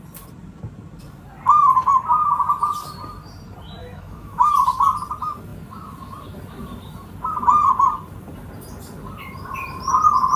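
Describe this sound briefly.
Local Javanese zebra dove (perkutut) cooing.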